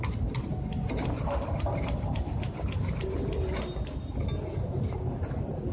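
A rubber eraser rubbed back and forth over the contact pads of a TV remote's circuit board, a faint scratchy rubbing with many small ticks. It is scrubbing carbon off the button contacts so the buttons work again.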